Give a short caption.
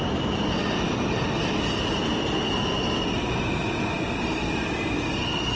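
New York City subway E train entering the station and braking: a steady rumble of wheels on rail with high wheel squeal.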